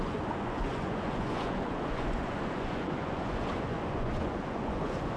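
Ocean surf washing onto the beach, a steady rushing noise, with wind rumbling on the microphone.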